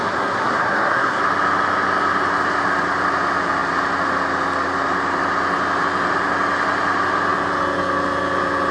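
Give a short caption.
Aerocruiser SA-1100 hovercraft's engine and fans running steadily at cruise, holding a constant pitch.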